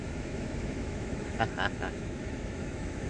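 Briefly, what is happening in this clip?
Vehicle engine idling, a steady low rumble heard from inside the cab.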